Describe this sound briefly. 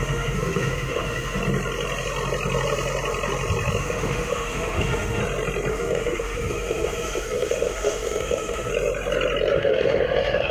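Fishing boat's engine running steadily in forward gear, with water rushing and splashing along the hull.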